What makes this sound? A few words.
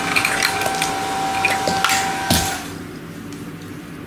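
machine whine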